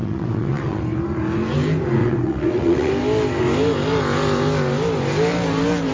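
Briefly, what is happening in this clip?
Several 305 sprint cars' V8 engines running on the track, overlapping, each one's pitch rising and falling as the cars circle the oval.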